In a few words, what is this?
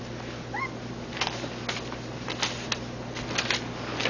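puppy paws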